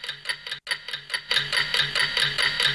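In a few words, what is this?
clock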